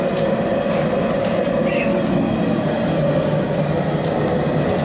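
Steady rushing roar of a gas burner under a crawfish boil pot. Two faint short chirps sound at the start and again about two seconds in.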